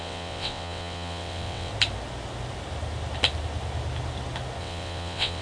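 Computer mouse clicking, four or five sharp single clicks spaced a second or more apart, over a low steady hum.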